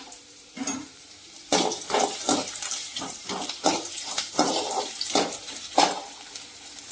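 Chopped onion sautéing in hot oil in a metal kadai, with a steady sizzle. A slotted metal spoon stirs it, scraping and knocking against the pan in a run of strokes through the middle, the last one the loudest.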